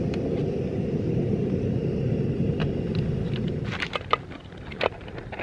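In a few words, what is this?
camping stove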